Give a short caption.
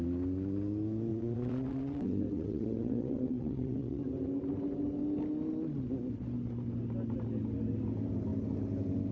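Kawasaki Z800 inline-four motorcycle engine accelerating hard through the gears.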